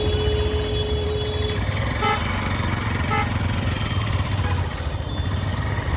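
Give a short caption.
Busy city road traffic with vehicle horns.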